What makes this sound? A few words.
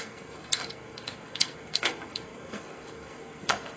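handling noise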